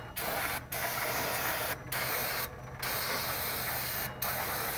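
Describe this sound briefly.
Aerosol spray can hissing in many spurts of cleaner onto rear drum brake shoes and their backing plate.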